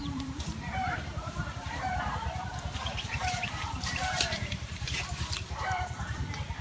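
Domestic chickens clucking faintly, short calls repeating every second or so, over a steady low rumble.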